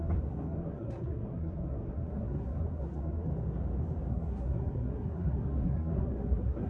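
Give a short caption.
Moscow 2020 (Moskva-2020) metro train running at speed between stations, heard from inside the car: a steady, loud low rumble with a few sharp clicks now and then.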